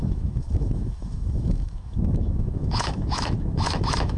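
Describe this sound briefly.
Airsoft guns firing.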